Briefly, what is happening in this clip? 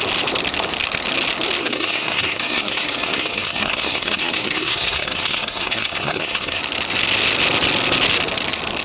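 Suzuki DR650's single-cylinder four-stroke engine running under way.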